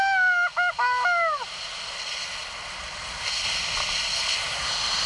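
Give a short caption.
A skydiver under canopy lets out a long whooping yell that wavers and rises in pitch.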